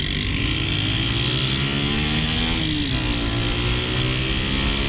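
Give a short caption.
2022 Zamco 250 motorcycle engine pulling away.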